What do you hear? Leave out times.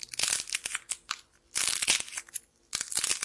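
Dried clay coating on a model sausage cracking, crackling and crunching as it is bent and peeled apart by hand, in repeated short bursts.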